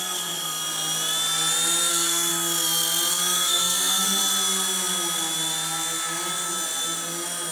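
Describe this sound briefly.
4-channel micro RC helicopter (H120), a single-main-rotor model, flying with its battery-powered electric motor and rotor whining steadily. The pitch rises and falls as the throttle is worked.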